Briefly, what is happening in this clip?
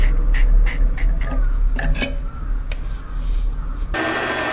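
Felt-tip marker drawing along a steel ruler on a rusty steel pruning-shear blade: a quick series of short scratchy squeaks.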